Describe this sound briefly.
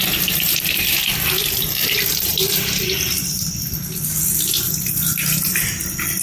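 A thin stream of running water splashing onto a brass elephant figurine and into a plastic basin, a continuous uneven hiss.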